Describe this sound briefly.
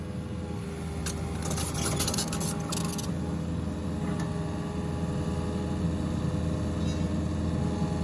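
Komatsu PC40 mini excavator's diesel engine running steadily under hydraulic load as its bucket spreads wet concrete.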